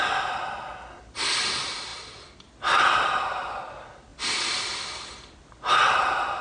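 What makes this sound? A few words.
breathing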